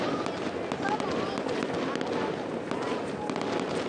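Fireworks display: a rapid, irregular string of sharp bangs and pops from bursting shells, several a second and bunched in clusters.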